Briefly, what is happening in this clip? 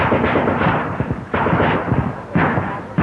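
Machine-gun and rifle fire in bursts, on an old newsreel soundtrack with a narrow, dull range.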